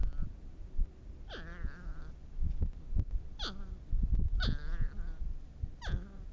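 Two North American porcupines arguing: about four loud, wavering wails that each slide steeply down in pitch, over low rumbling and knocks.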